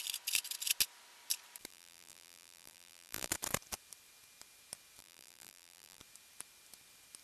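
Snap-ring pliers clicking and rattling as they work the retaining clip off the milling head's spindle shaft. About three seconds in comes a second short burst of metal clatter as tools are handled on the workbench.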